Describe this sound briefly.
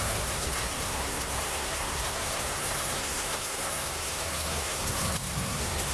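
Steady, heavy rain pouring onto a wet paved road, a dense even hiss, with a low rumble that swells and fades underneath.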